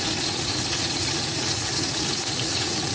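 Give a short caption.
Eggplant slices sizzling steadily in hot oil in a nonstick frying pan, over a faint steady hum.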